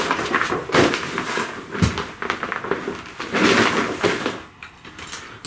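Canvas storage bag being pulled off a folded Captain Stag cushion chair and its padded cushion cover being handled: irregular fabric rustling and swishing, with a light knock about a second in and another about two seconds in.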